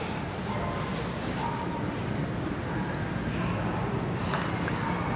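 Large arena crowd cheering and applauding steadily, with scattered shouts and whistles, and a couple of sharp clicks near the end.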